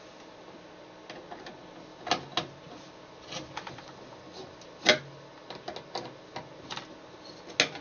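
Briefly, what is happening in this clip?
Irregular light clicks and taps of wires and terminal screws being handled while the safety-sensor wires are disconnected from a garage door opener's terminal strip.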